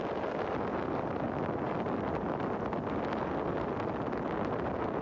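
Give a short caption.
Steady loud rushing noise of wind buffeting the microphone.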